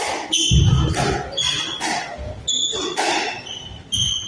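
Squash rally: the ball is struck and smacks off the walls about every half second, with a heavy thump about a second in. Court shoes give short, high squeaks on the hardwood floor as the players change direction.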